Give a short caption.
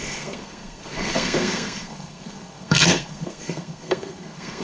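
Crackling and clicking of clear plastic rebuild-kit packaging and small carburetor parts being handled.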